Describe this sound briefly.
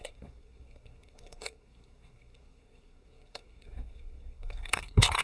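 Water sloshing against an underwater camera.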